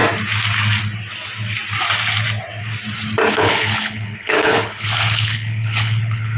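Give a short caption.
A bare hand mixing chopped pointed gourd, prawns, onion and spices in a metal karahi: irregular bursts of rattling and scraping as the pieces and fingers knock against the pan. A steady low hum runs underneath.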